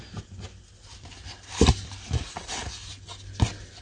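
Cardboard baseball cards being handled and slid through in the hands: faint rustling with a few soft card-on-card taps, about one and a half seconds in and again near the end.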